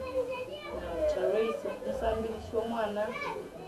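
A woman talking steadily in a language other than English, in an interview.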